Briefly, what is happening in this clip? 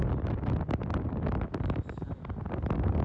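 Wind buffeting the microphone of a phone filming from a moving car, loud and gusty, over road and traffic noise.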